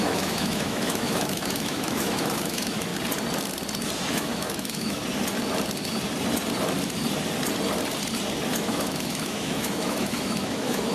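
Horizontal flow wrapping machine for syringes running: a steady mechanical clatter with many small irregular clicks.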